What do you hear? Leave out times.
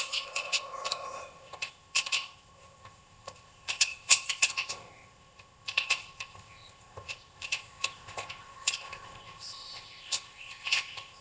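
Irregular sharp metallic clicks and clinks of a wrench on the bolts of a car's front brake and hub assembly.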